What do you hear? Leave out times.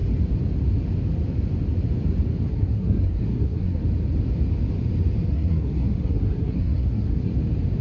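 Jet airliner cabin noise from a window seat: a steady, deep rumble of the engines and airflow, with a faint steady hum on top.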